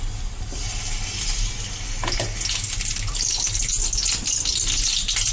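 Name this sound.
pouring oil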